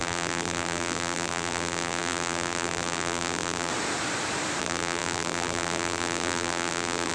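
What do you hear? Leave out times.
Steady rushing noise of heavy rain and muddy floodwater running over a street.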